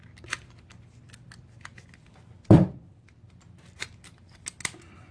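U-Haul 2-inch brass padlock and its keys being handled: scattered small clicks and metal clinks, with one louder knock about two and a half seconds in.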